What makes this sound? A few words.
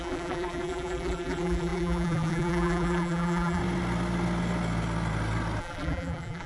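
tractor engine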